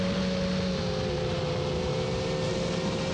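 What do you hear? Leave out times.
Brushless motors and propellers of a 7-inch FPV quadcopter in flight: a steady, even hum of several held tones whose pitch wavers slightly with throttle.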